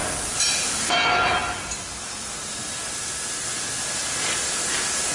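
Steady hiss of several oxy-fuel cutting torches on a CNC gantry burning through steel plate. About half a second in, a cut steel plate clanks and rings as it is handled.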